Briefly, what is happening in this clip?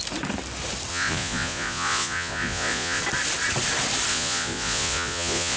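Birds calling.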